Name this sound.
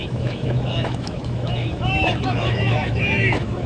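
voices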